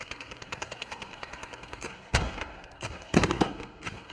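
Fireworks display: a rapid, even string of launch pops from ground-fired fans of comets, about seven a second, then several louder bangs from a little past two seconds in.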